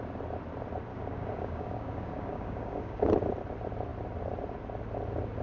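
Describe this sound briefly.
Inside the cabin of a Skoda Octavia 1.8 turbo cruising at motorway speed: a steady low exhaust drone over engine and road noise. It is the resonance that wrapping the rear muffler in exhaust wrap has not cured.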